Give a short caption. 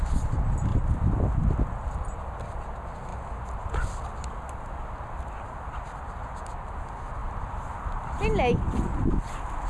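Dogs running and playing on grass: irregular paw thuds and low rumbling noise on a handheld microphone.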